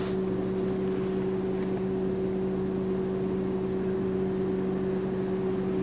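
A steady low mechanical hum with a constant pitch, unchanging throughout.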